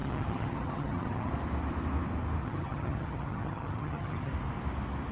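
Steady outdoor background noise: an even low rumble with a lighter hiss above it, and no distinct separate sounds.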